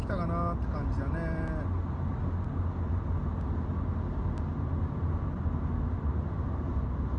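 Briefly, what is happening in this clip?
Road noise inside a car cabin at freeway speed: a steady low rumble of engine and tyres on concrete.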